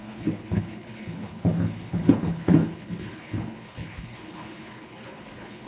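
A wooden rolling pin and dough being handled on a pastry board: a run of soft knocks and thuds as the pin is picked up and the dough ball pressed flat, then one sharp knock near the end as the pin is set down on the board.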